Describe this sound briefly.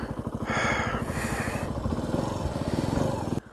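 Benelli TNT 125's 125 cc single-cylinder engine running at low revs as the motorcycle moves slowly along a gravel lane.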